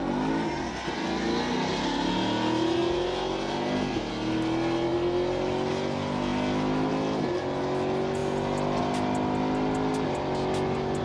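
Car engine at full throttle through a drag-strip pass, heard from inside the car. It climbs in pitch through each gear, with upshifts about three and a half, seven and ten seconds in.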